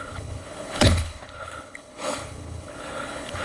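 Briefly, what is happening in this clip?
Hultafors Hultan hatchet chopping into a dead branch about an inch and a half thick: a handful of sharp chops into the wood.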